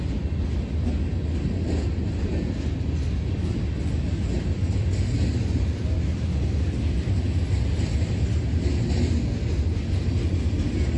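Union Pacific freight train rolling past, its cars and wheels on the rails making a loud, steady low rumble.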